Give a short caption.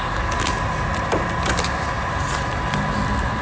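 Handheld electric heat gun blowing steadily, its fan motor giving a constant whine, with a few sharp ticks and crackles as the baked, brittle vinyl wrap is peeled from the car panel.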